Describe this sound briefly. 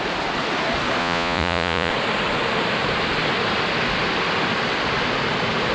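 Steady rush of a fast-flowing monsoon stream cascading over rocks toward a waterfall.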